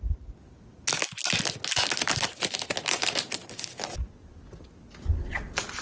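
Plastic packaging sleeve crinkling and crackling for about three seconds as sticker sheets are slid out of it, followed by soft low bumps near the end as the sheets are laid down on the table.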